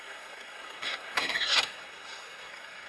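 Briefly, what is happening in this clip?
Steady vehicle and street noise around a police jeep.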